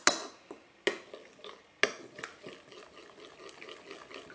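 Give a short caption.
Dishes and cutlery clinking and knocking as they are handled.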